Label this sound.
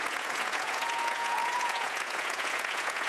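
applause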